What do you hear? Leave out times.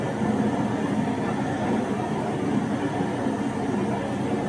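Steady hiss and low hum of a bedroom sleep recording with no snoring or breathing heard: the sleeper has stopped breathing, an apnea pause.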